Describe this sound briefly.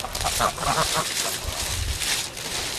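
Sebastopol geese honking.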